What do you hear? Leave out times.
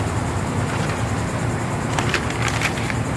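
Pieces of dry wood and kindling being handled and set into a cinder block rocket stove: a few light clicks and knocks.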